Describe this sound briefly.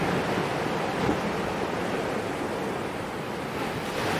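Ocean waves crashing and washing ashore.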